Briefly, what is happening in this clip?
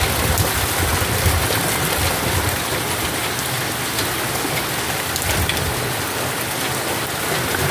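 Heavy rain of a sudden cloudburst pouring steadily, with gusting wind rumbling low on the microphone.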